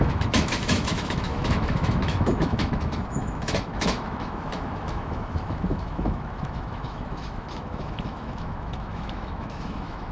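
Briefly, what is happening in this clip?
Bicycle riding along a trail with low wind and rolling rumble on the camera microphone.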